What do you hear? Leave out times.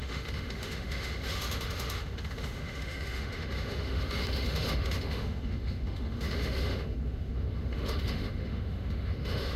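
Fishing boat's engine running steadily, a low rumble.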